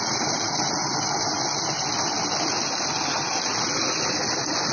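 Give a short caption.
Water from a 10 hp solar pump's PVC delivery pipe gushing out and splashing into an irrigation channel: a steady rushing noise, showing the pump is delivering water.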